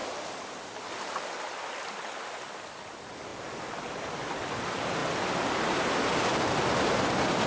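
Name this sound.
ocean waves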